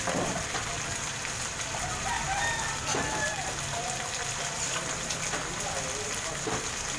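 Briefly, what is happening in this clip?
Sardines, tomato, onion and garlic sautéing in a wok, a steady sizzle.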